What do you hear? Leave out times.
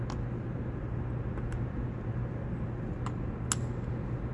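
Steady low hum and rumble of a large cathedral interior.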